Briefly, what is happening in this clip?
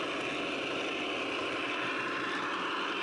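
Sampled diesel locomotive sound from a Broadway Limited Imports HO scale GE AC6000CW model's onboard Paragon 2 sound system, imitating the sixteen-cylinder turbo diesel. It runs steadily at an even level with a constant hum.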